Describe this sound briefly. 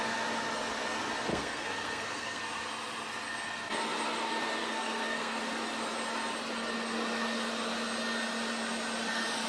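Neatsvor X520 robot vacuum cleaner running: a steady motor hum with a high whine. Three brief knocks stand out along the way.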